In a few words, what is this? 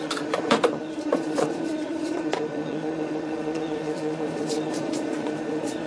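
rule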